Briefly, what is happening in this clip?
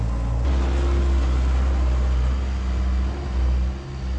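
Bobcat S205 skid-steer loader's diesel engine running steadily while spreading gravel.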